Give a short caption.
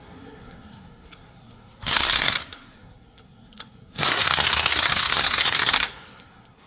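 Impact wrench hammering socket-head cap screws tight into the steel frame of an excavator tiltrotator. It gives one short burst.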